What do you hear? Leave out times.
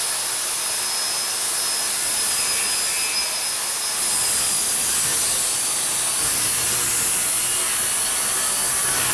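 Corded circular saw cutting lengthwise along a curved line through pine boards, running steadily under load with a high motor whine.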